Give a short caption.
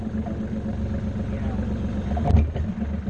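Tractor engine running steadily while it tows a wagon loaded with dirt, with the wagon rattling and knocking as it rolls.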